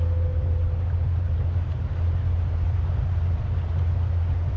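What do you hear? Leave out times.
Steady low rumble of a pontoon boat under way, its motor and the rush of air and water heavy in the bass.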